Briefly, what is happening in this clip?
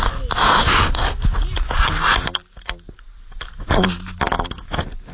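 Handling noise of a GoPro in its case as it is pushed down through a hole in the ice: irregular scraping and sharp knocks. The knocks come thick and fast.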